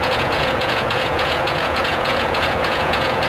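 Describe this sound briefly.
Belt of linked 20 mm rounds rattling and clicking as it is fed into a Phalanx CIWS ammunition loader, over a steady machinery drone with a held hum.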